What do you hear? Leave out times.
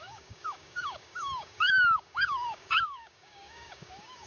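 Great Dane puppy whimpering.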